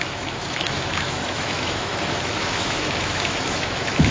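Whole fish deep-frying in a wok of hot oil, a steady crackling sizzle as a wooden spatula turns it; the fish is already crisping. A short dull knock sounds near the end.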